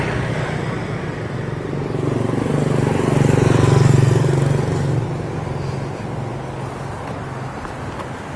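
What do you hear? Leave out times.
Street traffic.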